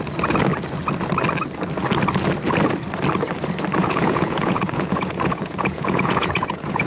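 Bicycle rattling and its tyres crunching over a rough, broken road surface: a dense, irregular run of small clicks and clatters.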